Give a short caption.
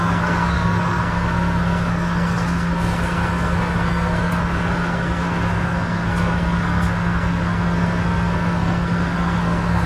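Steady machinery drone while a hopper bottom trailer empties through its open gate into a grain unloading pit.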